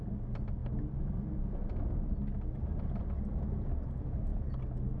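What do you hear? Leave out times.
Jeep Wrangler driving on a rough dirt track, its engine running steadily with scattered clicks and knocks over it.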